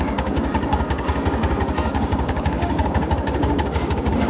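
A 1/8-scale live steam Pacific (4-6-2) locomotive working hard up a 3% grade, its exhaust chuffing in a quick, even beat.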